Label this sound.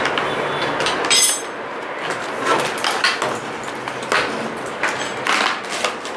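bicycle parts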